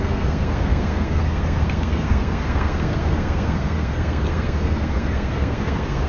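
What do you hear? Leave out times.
Steady low outdoor rumble with faint scattered ticks above it.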